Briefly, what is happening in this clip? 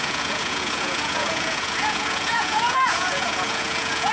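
Diesel engines of two F15 Hydra pick-and-carry hydraulic cranes running steadily under lifting work.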